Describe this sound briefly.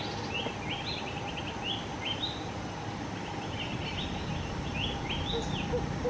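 Forest ambience: insects droning in steady high tones and birds chirping.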